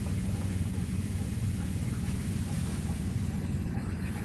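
Wind buffeting the microphone: a steady, flickering low rumble.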